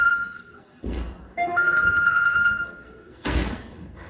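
Mobile phone ringing with a trilling, bell-like ringtone. One ring fades out about half a second in, and another sounds from about a second and a half to three seconds. A soft knock follows near the end.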